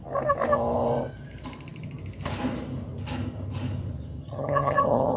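Black-capped lory giving two harsh, buzzing calls, each about a second long, one about half a second in and another about four and a half seconds in.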